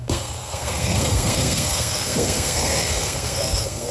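A person blowing one long, steady breath at a cloth towel held in the hand: a rush of air that starts suddenly just after the beginning and lasts about four seconds.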